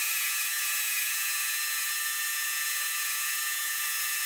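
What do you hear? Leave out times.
Band sawmill running, its blade cutting through a eucalyptus log with a steady high hiss and whine. The sound changes abruptly several times.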